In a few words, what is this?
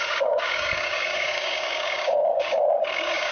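RC excavator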